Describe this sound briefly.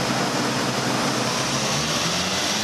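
Suzuki Bandit 1250's inline-four engine making a full-throttle dynamometer pull in gear.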